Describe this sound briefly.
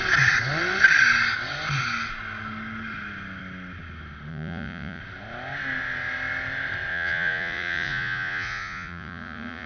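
Turbocharged Yamaha SR Viper M-TX snowmobile's three-cylinder four-stroke engine revving up and down repeatedly under heavy throttle while the sled ploughs through deep powder snow.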